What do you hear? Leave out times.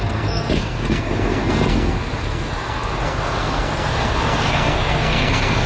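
Heavy truck's diesel engine running steadily, heard inside the cab.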